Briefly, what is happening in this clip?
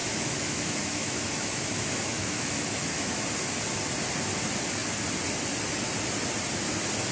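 Large CNC gantry milling machine running inside its enclosure: a steady, even rushing noise with a faint high whine at times.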